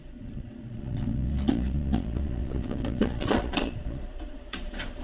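Epson L3210 inkjet printer running its print-head cleaning cycle: a low motor whir for the first few seconds, with a string of sharp clicks from the mechanism.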